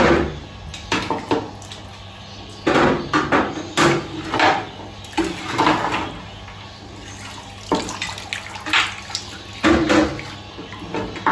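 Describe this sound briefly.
Metal utensils and dishes clinking and knocking irregularly, some strikes ringing briefly, with liquid splashing.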